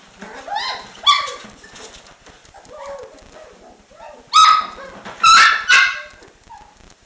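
One-month-old Dalmatian puppies yipping: a few softer, rising high calls in the first second or so, then three loud, sharp, high-pitched yips in quick succession past the middle.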